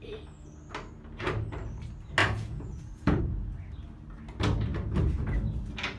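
Wooden plank door being handled and eased open: a series of irregular knocks and rattles from the door and its frame.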